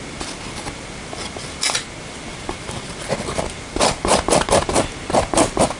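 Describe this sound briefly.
Palette knife scraping and dabbing thick oil paint on canvas.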